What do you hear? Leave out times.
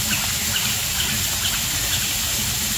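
Forest ambience: a steady low background hum and hiss with a few faint, short chirps scattered through it.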